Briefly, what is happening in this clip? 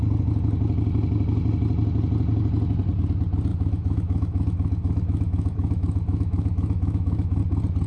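1996 Harley-Davidson XLH883 Sportster's air-cooled Evolution V-twin idling with the bike standing still, a steady loping exhaust beat.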